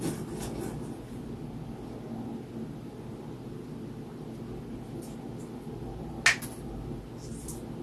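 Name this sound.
eggshell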